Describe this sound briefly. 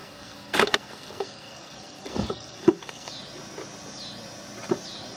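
Plastic knocks and clicks from an Audi A5's airbox and cylindrical paper air filter being handled by hand as the old filter is pulled out and the new one brought in. The knocks are scattered.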